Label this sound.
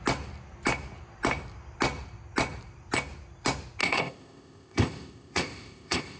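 hammer on anvil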